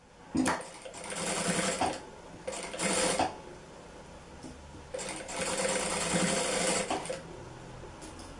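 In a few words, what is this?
sewing machine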